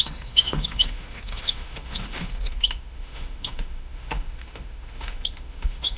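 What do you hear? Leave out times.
Chicks (baby chickens) peeping: many short, high peeps, thick and overlapping in three busy stretches, sparser and scattered in between.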